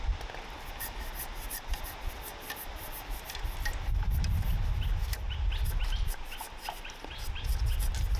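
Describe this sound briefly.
A large knife cutting green bamboo: repeated chops and scrapes of the blade as a bamboo pole end is shaved to a point.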